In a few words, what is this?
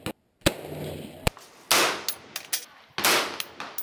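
rifle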